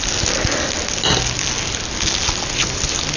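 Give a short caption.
Gold leaf flakes crinkling and rustling as long nails pick through them in a small plastic cup of clear slime, with many sharp clicks.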